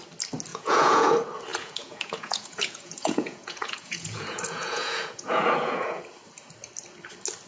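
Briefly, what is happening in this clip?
Close-miked eating sounds: a mouthful of seaweed soup, rice and kimchi being chewed, with a few louder, longer mouth noises.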